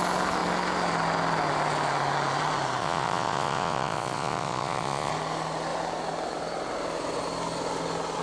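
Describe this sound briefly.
Competition pulling tractor's engine running flat out through a pull.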